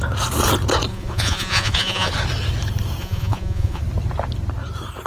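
Close-up mouth sounds of eating soft orange jelly off a spoon: wet squishing and smacking with small clicks, a sharper click about a second in, over a steady low hum. It stops abruptly near the end.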